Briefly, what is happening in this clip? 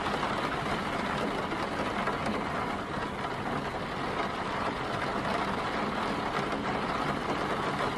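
Steady city street noise in the rain.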